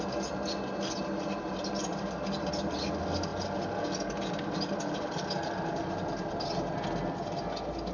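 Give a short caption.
Electric potter's wheel (throwing machine) running with a steady motor hum, under a fast scatter of wet clicks and squelches from hands shaping the spinning wet marbled clay.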